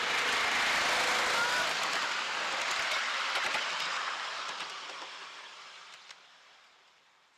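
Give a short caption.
Petrol-engined miniature railway locomotive (a Mardyke Class 35 Hymek outline) hauling passenger carriages past and away along the track.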